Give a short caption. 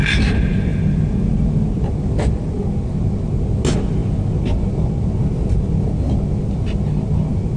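Pliers and copper wires clicking and scraping as the wires are twisted together inside a plastic electrical junction box.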